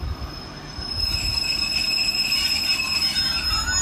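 Train running on the rails, a steady high-pitched squeal over a low rumble; the sound grows louder about a second in, with further wavering squealing tones.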